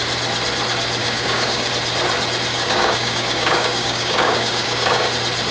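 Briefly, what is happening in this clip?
Vertical milling machine running, its cutter milling a shaft of tough chrome hydraulic-cylinder rod.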